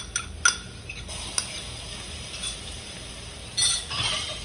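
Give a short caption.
Garlic tipped from a small bowl into hot oil with onions in a pot.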